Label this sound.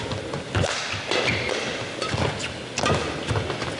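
applause, badminton rally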